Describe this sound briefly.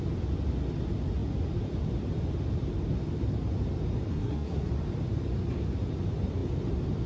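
Steady rumble of an Alstom Movia R151 metro train running at speed between stations, heard from inside the passenger car, with a faint steady tone above the rumble.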